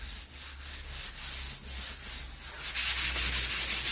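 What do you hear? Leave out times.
Sandpaper on a hand sanding block, rubbed back and forth over body filler on a plastic motorcycle fairing panel to flat the filler down by hand. Steady rapid strokes.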